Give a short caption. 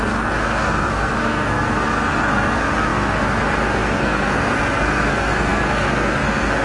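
Fire engines' diesel engines running steadily, with a steady hiss over the engine sound.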